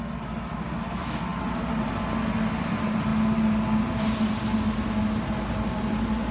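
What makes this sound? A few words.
diesel locomotive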